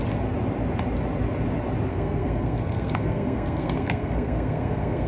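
Light, scattered clicks and ticks of a small model-locomotive part with wires attached being fiddled with in the fingers, over a steady low background hum.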